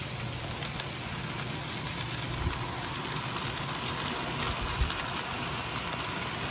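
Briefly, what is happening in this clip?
N scale model freight train rolling along the track: a steady, rain-like rattle of small metal wheels, with a few faint clicks.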